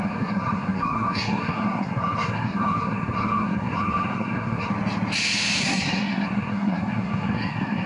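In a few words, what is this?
tow truck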